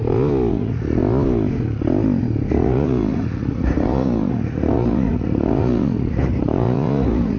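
Demon X 170 Detroit pit bike engine revved up and down over and over, about one and a half rises a second. The rear wheel is failing to find traction on a steep bank.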